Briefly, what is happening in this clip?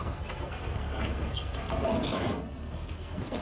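Mahindra 575 DI tractor's four-cylinder diesel engine running steadily while its hydraulic tipping trailer is raised to dump soil, with a few sharp knocks and clatters over the engine sound.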